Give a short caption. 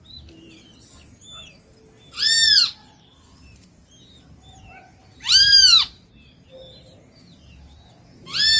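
Great kiskadee calling.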